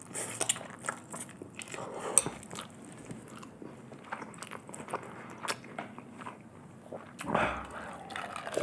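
Close-miked eating of spicy black bean fire noodles: a slurp, then chewing with wet mouth smacks and clicks. Near the end comes a drink from a glass of iced water.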